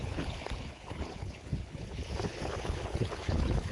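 Wind buffeting the microphone on a sailing yacht under way, with the rush of the sea and a few light knocks.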